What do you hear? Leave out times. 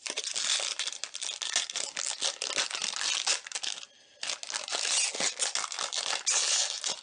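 Hands tearing open the wrapping of a sealed trading card box and its foil card packs.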